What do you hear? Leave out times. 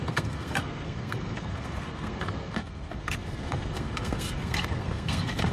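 Pliers twisting thin wire around a metal cooking pot's handles, making small metallic clicks and clinks.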